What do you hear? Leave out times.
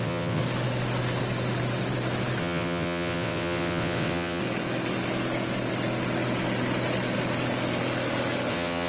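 Case International 1680 Axial-Flow combine running steadily as it harvests soybeans, a strong steady engine hum under the machinery noise.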